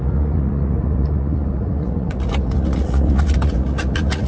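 Steady low rumble of a car's running engine heard from inside the cabin, with small clicks and rustles of product packaging being handled starting about two seconds in.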